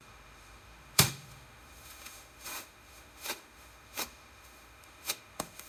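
Hands poking and squeezing a large mass of airy pink slime, with sharp pops and clicks as its air pockets burst: about half a dozen, the loudest about a second in.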